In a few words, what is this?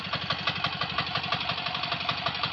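engine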